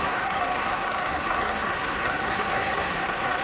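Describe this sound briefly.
McCormick X4.50 tractor's diesel engine idling steadily, with a whine of several steady tones over the engine note.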